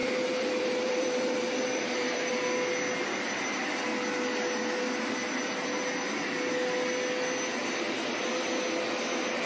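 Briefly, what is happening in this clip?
Hoover Power Scrub Deluxe FH50150 carpet washer running steadily on its wash setting with the spray trigger held. Its motor makes a constant whirring hum with a steady whine.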